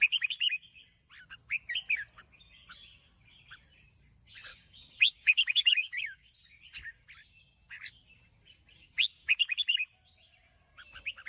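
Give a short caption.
Red-whiskered bulbul singing.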